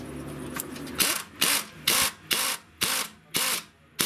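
Pneumatic wrench (air gun) snugging up the control-arm bolts. It hums steadily for about a second, then is triggered in seven short bursts, about two a second.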